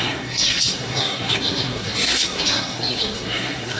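Small birds chirping: a series of short, high chirps that slide downward in pitch, with a faint steady low hum underneath.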